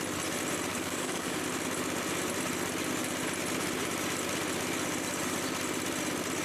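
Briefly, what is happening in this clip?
Compressed-air paint spray gun hissing steadily as it sprays a car bumper, with an air compressor running steadily underneath.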